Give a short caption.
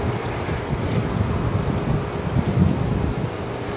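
Steady outdoor insect chorus: a high, even whine over a pulsing trill.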